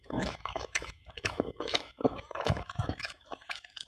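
Close-miked chewing of soft braised chicken: wet mouth clicks and smacks, several a second in an irregular rhythm.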